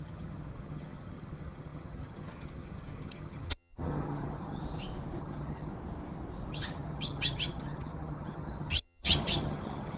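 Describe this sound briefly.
A steady, high-pitched drone of insects with short bird chirps scattered through, at a backyard feeder.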